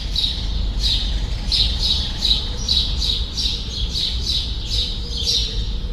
Berlin Bürknerstr., backyard window - early morning ambience
atmoshere in backyard, early morning
(Sony PCM D50, Primo EM172)
Berlin, Germany, 20 May 2019, 05:15